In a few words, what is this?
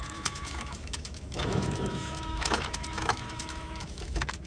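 clicks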